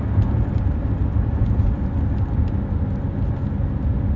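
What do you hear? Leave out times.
Steady low rumble of a car in motion heard from inside the cabin: engine and road noise.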